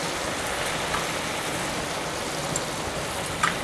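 Masala paste frying in a kadai, bubbling and sizzling with a steady hiss.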